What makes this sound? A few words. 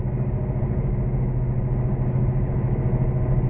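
truck engine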